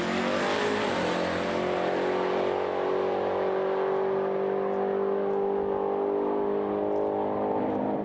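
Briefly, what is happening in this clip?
Twin-turbocharged 383 cubic inch V8 of a VH Holden Commodore drag car running loudly.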